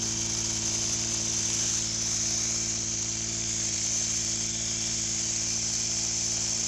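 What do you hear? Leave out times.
Homemade wooden boat's engine running steadily under way.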